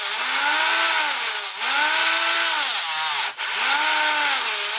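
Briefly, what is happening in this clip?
Homemade mini wood-cutting machine, eight small DC motors geared to a saw blade and a dust fan, running with a high motor whine.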